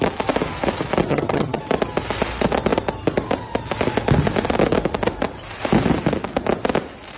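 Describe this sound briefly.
A fireworks barrage going off.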